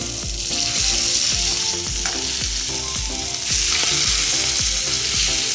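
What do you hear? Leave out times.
Dry sea scallops searing in hot oil in a stainless-steel pan.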